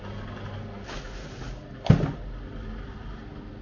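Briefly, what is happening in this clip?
Kitchen prep work: clattering and knocking of pots, trays and utensils, with spells of running water, over a steady low hum.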